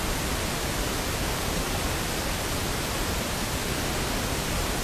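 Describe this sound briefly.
iOS 15 Background Sounds white-noise track playing back: a steady, even hiss with no change in level.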